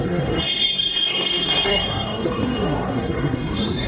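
Basketball scoreboard horn sounding once, a steady buzzing tone lasting about a second and a half, over the chatter of voices in a gym. A brief high tone follows near the end.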